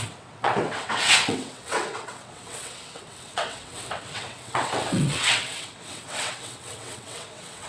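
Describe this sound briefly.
Light scattered knocks, clicks and rubbing from a marker and duster being handled at a whiteboard.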